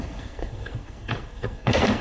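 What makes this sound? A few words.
plastic trim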